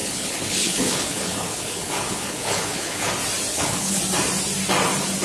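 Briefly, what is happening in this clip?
Eating sounds: fingers mixing rice on a steel platter, and chewing, heard as scattered short clicks and smacks over a steady hiss and low hum.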